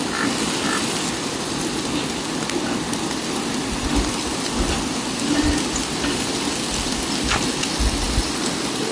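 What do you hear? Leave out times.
Steaks sizzling faintly on the grate of a charcoal grill, with scattered crackles and pops.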